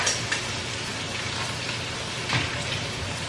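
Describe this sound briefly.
Food sizzling in a hot pan, a steady frying hiss, with a few scrapes and knocks of a utensil stirring it.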